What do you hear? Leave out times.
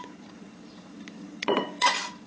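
A metal spoon clinks against a saucepan and ceramic bowls as butter sauce is spooned out: about seven sharp, separate clinks, a few ringing briefly. A low steady hum runs underneath.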